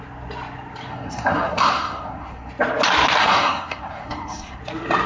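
Badminton rackets striking the shuttlecock during a rally: sharp hits about one and one and a half seconds in, the loudest hit and swish about two and a half seconds in, and a lighter one near the end.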